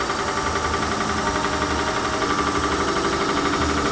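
Wood lathe running with an unbalanced rough birch blank spinning, a steady machine hum with a fast, even throb. The throb is the machine shaking from the out-of-round blank while the speed is set low enough to tame it.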